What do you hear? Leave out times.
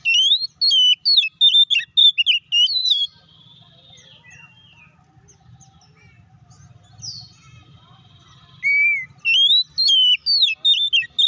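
Oriental magpie-robin singing in three bursts of quick, varied whistled notes.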